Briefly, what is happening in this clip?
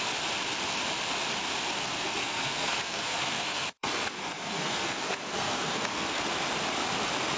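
Steady rush of a tall waterfall, water falling 50 to 75 feet onto rock and pool.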